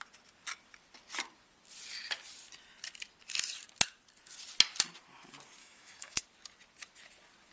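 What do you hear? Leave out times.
Stiff cardstock rustling and crackling as hands fold, press and fit pieces together.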